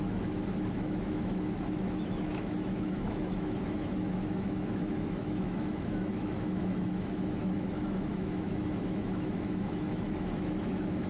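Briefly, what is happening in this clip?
Steady cabin drone of a Boeing 767-300 taxiing, its twin jet engines running at low thrust, with a constant low hum heard inside the passenger cabin.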